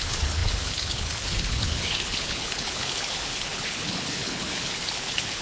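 Steady rain falling, a soft even hiss with scattered patters of drops, a recorded rain background track. A low rumble swells and fades in the first two seconds.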